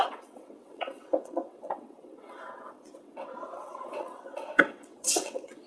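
Bone folder scraping along the grooves of a scoring board as it scores a cardstock strip, with small taps and clicks of the paper being handled. A sharp click just before four and a half seconds in, then a brief rustle as the strip is lifted off the board.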